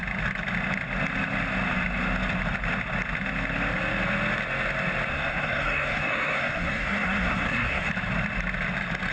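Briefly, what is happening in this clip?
AMCA speedway car's engine running hard on a dirt oval, heard from the cockpit through an onboard camera.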